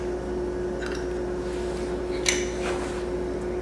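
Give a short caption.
Small clicks and taps of plastic and brass packing pieces being handled and fitted into a pressure washer's brass pump head.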